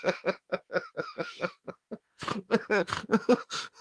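Laughter in quick repeated pulses, breaking off about a second in and starting again, ending in a breathy exhale.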